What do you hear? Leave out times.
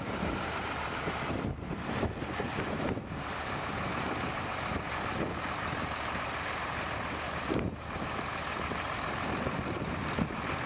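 John Deere 8430 tractor's turbocharged six-cylinder diesel engine running steadily as the tractor drives slowly, with a few brief dips in the sound.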